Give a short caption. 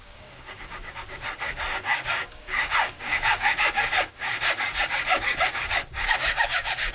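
Hand saw cutting dark wood in fast, even back-and-forth strokes, with a thin-bladed frame saw doing the cutting in the last stretch.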